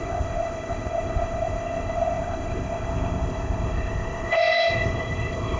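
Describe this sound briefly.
České dráhy class 650 RegioPanter electric multiple unit passing.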